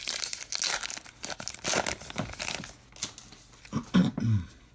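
Foil wrapper of a 2019 Topps Allen & Ginter baseball card pack being torn open and crinkled by hand, a run of sharp rips over the first three seconds, loudest about one and two seconds in.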